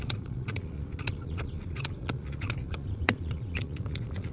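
Hand-held PVC pipe cutter working through a 3/4-inch PVC pipe, giving sharp clicks roughly two a second, unevenly spaced, as its handle is squeezed.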